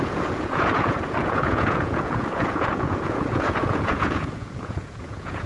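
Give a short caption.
Wind buffeting the microphone.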